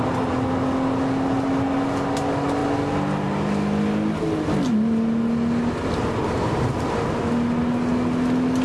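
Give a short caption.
BMW Z3 2.8's straight-six heard from inside the cabin under hard driving. Its pitch climbs steadily and drops back several times, over a steady rush of road and wind noise.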